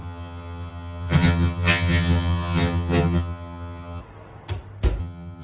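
Steady low hum of an electric oven running with its door open, stopping shortly before the end. Over it come a series of about seven sharp knocks and clatters of kitchenware being handled, the loudest about a second in and near the end.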